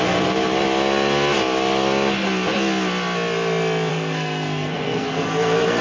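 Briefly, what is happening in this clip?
Cadillac V-Series.R's 5.5-litre V8 at racing speed, heard from the cockpit: the pitch climbs in repeated sweeps, each broken by a quick upshift, and falls back a few times as the car slows for corners before climbing again.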